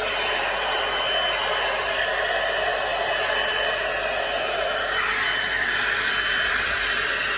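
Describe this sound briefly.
A one-step hot air brush, a copy of the Revlon One-Step dryer and volumizer, blows steadily as it is worked through hair.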